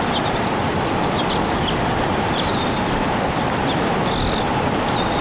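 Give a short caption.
Wind rumbling steadily on the microphone outdoors, with faint short bird chirps now and then.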